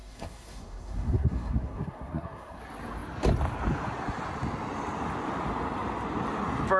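Bumps and movement of someone climbing out of a Toyota RAV4, then its door shut once with a sharp slam about halfway through, followed by a steady hiss of wind and traffic.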